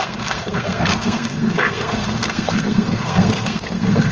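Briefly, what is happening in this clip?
Ragi flour slurry pouring from a large metal vessel into a big pot of boiling water: a steady gushing, bubbling rumble, with a few short knocks.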